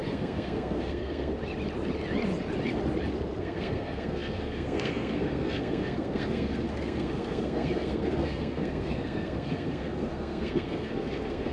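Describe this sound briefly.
Steady rumble of a fishing boat's engine running, with wind buffeting the microphone and faint scattered ticks over it.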